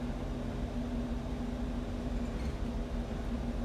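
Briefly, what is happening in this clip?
Alexander Dennis Enviro200 bus running, heard from the rear seats: a low engine and road rumble under a steady whine that holds one pitch throughout, the kind of whine given off by the bus's engine cooling fan.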